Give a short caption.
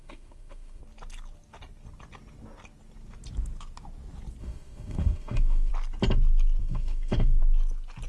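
Close-miked chewing and wet mouth sounds of someone eating spicy tteokbokki with rice, in irregular bursts, some of them loud.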